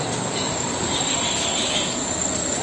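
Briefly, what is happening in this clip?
Insects, likely crickets, chirring steadily in the trees over a low outdoor background hiss.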